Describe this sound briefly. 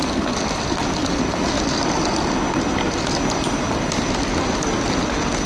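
Wheels of rolling suitcases rumbling steadily over a polished tile floor, with scattered light clicks.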